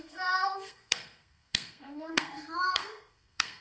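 A child singing in short phrases, with single sharp hand claps about every two-thirds of a second keeping time, five claps in all.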